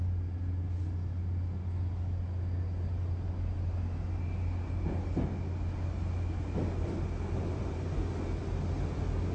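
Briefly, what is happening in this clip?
Moscow Metro train pulling away from a station and running into the tunnel, heard from inside the car: a steady low hum.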